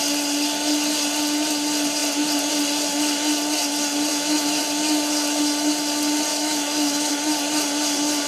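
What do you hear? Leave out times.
High-speed multifunction grinder running at full speed, grinding rice into powder: a loud, steady motor tone with a strong hiss above it.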